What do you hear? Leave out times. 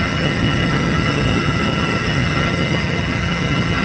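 Heavy transport helicopter heard from inside its cabin: a steady, unbroken din of turbine engines and rotors, with several constant high whining tones over the noise, as it carries an underslung load on its cargo hook.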